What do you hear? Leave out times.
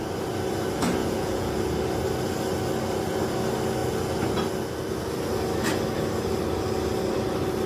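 Steady roar of a foundry cupola furnace and its air blower, a constant hum with a few held tones, while molten iron is tapped into a ladle. A few sharp metal knocks stand out now and then.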